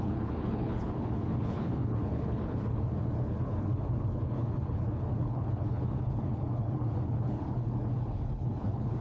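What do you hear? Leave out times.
Steady low road and engine noise of a moving car, heard from inside the cabin.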